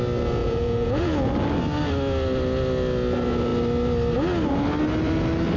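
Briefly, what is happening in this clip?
Honda CBR1000RR's inline-four engine under way, revs climbing steadily through the gears and broken by repeated quick throttle snaps that swoop up and drop away, typical of attempts to pop the front wheel up into a wheelie.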